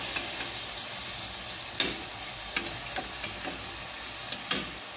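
Canned pineapple rings sizzling in hot oil in a stainless steel pan, with several sharp clicks of metal tongs against the pan as the slices are turned, the loudest about two seconds in and near the end.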